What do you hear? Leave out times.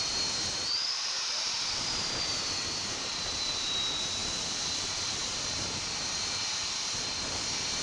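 FEIN GRIT GHB 15-50 handheld belt grinder running, its abrasive belt grinding a weld seam down on steel plate: a steady loud grinding noise over a high motor whine.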